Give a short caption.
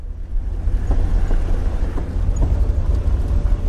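Jeep Cherokee XJ driving on a dirt road: a steady low rumble of engine and road noise with wind buffeting the microphone.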